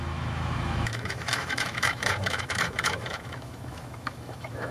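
Quick small clicks and rustles of hands fitting cable wires into a plastic RS-485 terminal connector and handling the cable, thick at first and then thinning out to a few clicks. A steady low hum cuts off abruptly about a second in.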